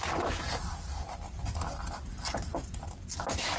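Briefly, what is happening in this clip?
Paper being handled as book and magazine pages are turned: irregular short rustles and small taps.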